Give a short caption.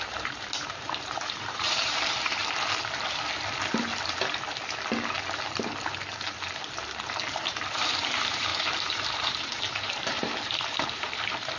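Small tangra fish dropped into hot mustard oil in a kadai, starting at once to fry with a loud, steady sizzle. A metal spoon now and then taps and scrapes against the pan as the fish are spread out.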